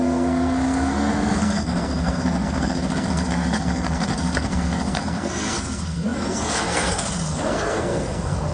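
Two drag cars' engines holding revs at the starting line, then launching about five and a half seconds in, their engine notes climbing in pitch as they accelerate away down the strip.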